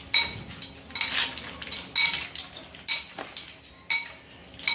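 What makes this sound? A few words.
tableware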